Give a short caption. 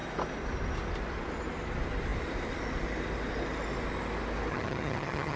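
City street traffic: a steady rumble of passing road vehicles.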